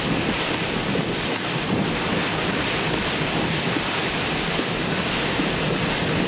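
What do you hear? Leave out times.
Heavy rain and strong storm winds battering a moving car, a steady rush of noise heard from inside the vehicle.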